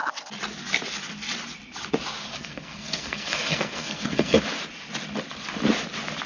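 Backpack fabric and webbing straps rustling and scraping as hands thread and tighten the webbing, with a few soft knocks and clicks from buckles.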